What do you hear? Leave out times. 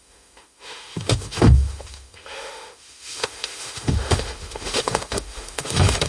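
Thumps and clunks inside a car.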